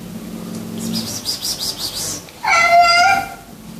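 A cat's low, drawn-out growl for about a second, then a loud yowl a little under three seconds in, typical of a cat squaring up to another cat.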